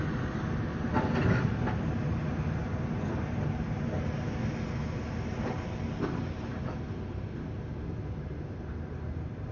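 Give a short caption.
EP2K electric locomotive and its passenger coaches pulling into the station.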